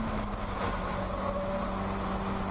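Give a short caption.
Spec E30 BMW's inline-six racing engine running hard under load.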